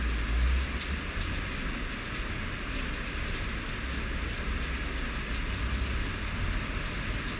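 Steady rushing noise with a low rumble underneath, even throughout with no distinct knocks or changes.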